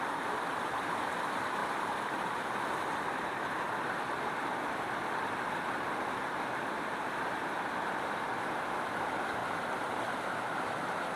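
Stream water rushing over a small rocky cascade, heard close up as a loud, steady rush that cuts off suddenly just before the end.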